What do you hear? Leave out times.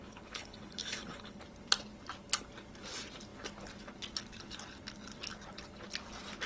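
Close-miked eating of fried chicken: crisp bites and crunching, wet chewing and lip smacks, many short sharp sounds one after another.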